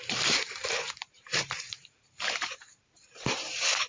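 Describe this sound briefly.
Footsteps and brushing through dry weeds and twigs: a run of irregular rustles and crunches.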